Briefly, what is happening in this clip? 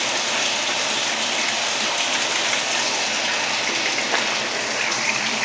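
Steady, unbroken rushing of running water.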